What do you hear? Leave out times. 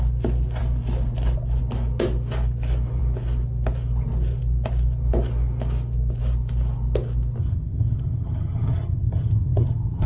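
Badger-hair shaving brush scrubbing shave-cream lather onto a stubbled face.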